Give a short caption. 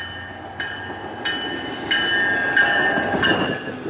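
Metra stainless-steel bi-level commuter train arriving at the platform.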